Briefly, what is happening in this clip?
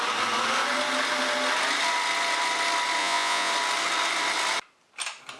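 Electric stand mixer whisking cake batter.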